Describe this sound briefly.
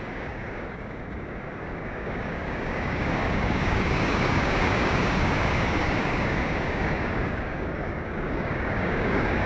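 Wind rushing over the microphone of a small keychain camera mounted on a ParkZone Radian Pro RC glider in flight.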